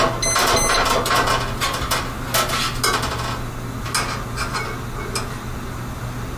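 Utensil clinking and scraping against a pan on the stove: a quick run of light clicks and taps, one of them ringing briefly near the start, thinning out and stopping about two-thirds of the way through.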